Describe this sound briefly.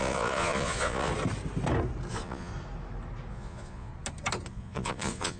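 Scattered clicks and knocks of camping gear, bins and a portable fridge being handled in a Jeep's rear cargo area.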